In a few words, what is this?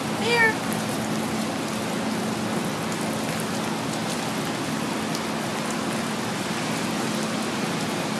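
dog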